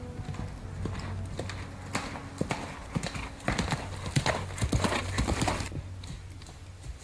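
A horse's hooves clip-clopping in an uneven run of hoofbeats, loudest about three and a half to five and a half seconds in and quieter afterwards.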